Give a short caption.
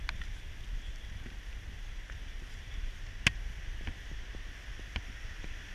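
Storm wind buffeting the microphone in a low rumble over a steady rushing hiss, with a few sharp knocks.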